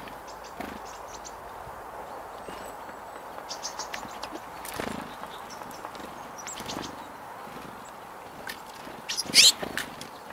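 Blue tits and great tits feeding in a seed dish: scattered soft taps of beaks pecking and feet landing, with thin high calls and a short, louder high call about nine seconds in.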